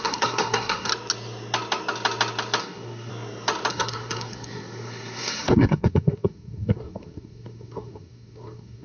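Rapid runs of light clicks and taps about a wire birdcage, three bursts of about a second each with a faint metallic ring, then a cluster of louder knocks and rattles about five and a half seconds in, thinning to scattered faint clicks.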